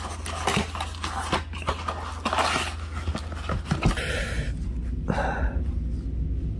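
A cardboard box being torn open and its plastic wrapping crinkled, with many short clicks and rustles of handling and two longer bursts of tearing about two and four seconds in.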